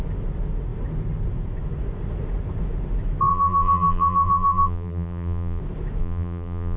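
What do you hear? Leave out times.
Tesla cabin at freeway speed with a steady road and tyre rumble.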